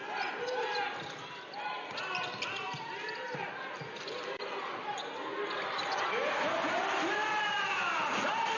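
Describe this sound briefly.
Live basketball game sound in an arena hall: a ball bouncing on the court and crowd voices.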